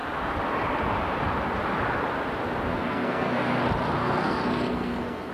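A car driving past close by: engine and tyre noise swelling up, holding for a few seconds, then fading away near the end.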